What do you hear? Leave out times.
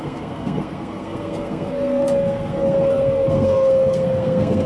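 Running noise heard inside a 683-series electric train: a steady rumble of wheels on rail with a few sharp clicks.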